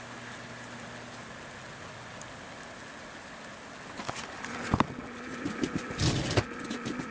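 Motorized damper's actuator humming faintly and steadily as it drives the aluminium blades closed after its power is cut. From about halfway there is a scatter of irregular clicks and knocks.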